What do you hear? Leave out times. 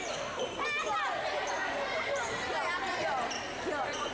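Basketball bouncing on a hardwood gym floor amid voices of players and spectators, echoing in a large gym.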